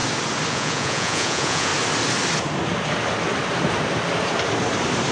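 A steady, even rushing noise with no clear pitch, which fills in a little at the top end a little under halfway through.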